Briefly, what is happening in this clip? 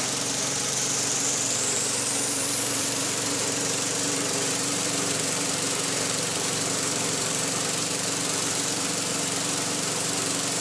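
1985 Wood-Mizer LT-30 portable band sawmill running steadily under load, its engine driving the band blade through a log.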